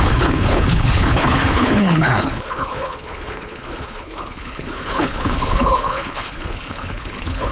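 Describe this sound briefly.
Wind buffeting the camera's microphone and a mountain bike's tyres and frame rattling over dirt and roots while descending a forest trail at speed.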